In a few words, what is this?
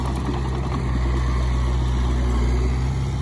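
bulldozer engine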